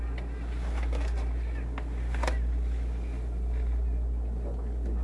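Steady low rumble of background noise, with a few faint clicks and faint murmuring voices.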